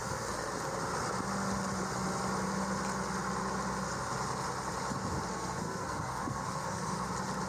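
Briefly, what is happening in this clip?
John Deere 7220 tractor's 6.8-litre six-cylinder diesel engine running steadily, with a steady low hum through most of the stretch.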